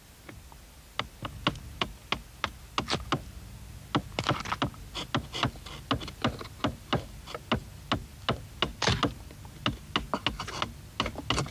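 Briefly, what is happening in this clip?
Mallet striking a Japanese V chisel (sankaku-tataki-nomi) as it cuts into wood.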